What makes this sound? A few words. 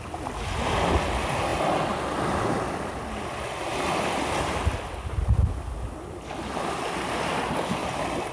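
waves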